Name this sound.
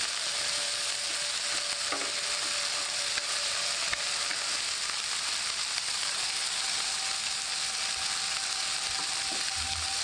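frying food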